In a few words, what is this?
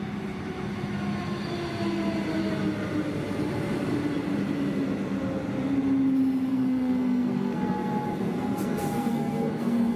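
electric train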